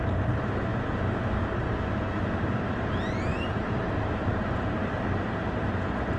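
Loud, steady machinery drone with a low hum and a steady tone, from the docked car ferry, mixed with wind noise. A few short rising chirps come about three seconds in.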